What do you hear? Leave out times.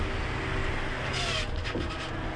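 Bells 4000 firewood processor running, heard from inside its cab.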